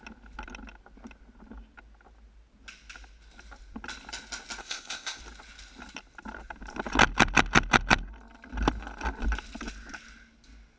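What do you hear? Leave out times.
Airsoft gunfire: scattered rapid shots.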